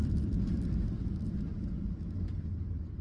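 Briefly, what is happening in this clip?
Low rumble of a Ryanair Boeing 737, heard from inside the cabin as it rolls along the runway, with engine noise and a higher hiss over it. The noise fades steadily as the aircraft slows.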